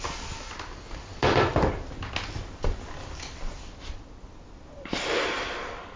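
A man shifting and handling something in his lap: clothing rustles and small clicks, with a sharp knock about a second in and a long breathy rustle around four and a half seconds in.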